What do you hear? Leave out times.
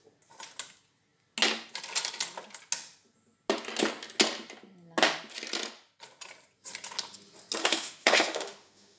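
Cooking utensils clattering and clinking as they are put into a kitchen drawer: a quick run of short rattles.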